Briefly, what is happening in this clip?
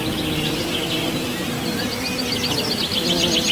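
A flying insect buzzing close by.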